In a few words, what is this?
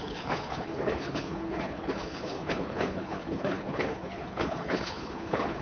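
train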